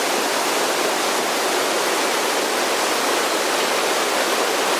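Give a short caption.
A fast mountain creek rushing over boulders in small white-water cascades: a loud, steady, unbroken rush of water.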